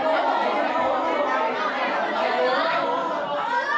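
Many voices talking over one another: a class of teenage students chattering in a large room.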